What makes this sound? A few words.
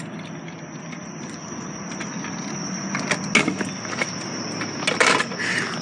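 kick scooter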